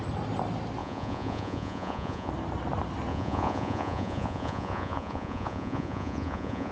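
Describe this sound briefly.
A car driving along and pulling up.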